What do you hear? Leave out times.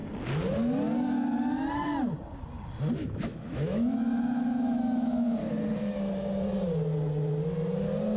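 Armattan Rooster FPV quadcopter's brushless motors and propellers whining, the pitch rising and falling over and over with throttle changes in flight.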